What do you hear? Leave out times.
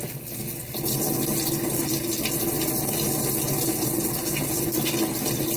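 Kitchen faucet sprayer running water through a pleated cone air filter and splashing into the sink, rinsing dish soap out of the filter.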